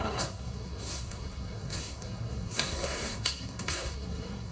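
Crayfish shells crackling and clicking as they are peeled by hand, in scattered sharp snaps about once a second, with chewing over a low steady hum.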